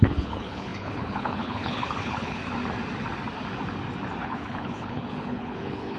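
Steady road and wind noise from riding a bike over brick paving, with a car driving close by. One sharp thump comes just after the start.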